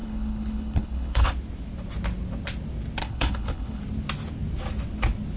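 Sharp clicks as a Dell Vostro 5471 laptop's bottom-cover clips snap loose under a thin pry tool worked along the seam. The loudest comes about a second in, followed by a few more roughly a second apart, with fainter ticks between.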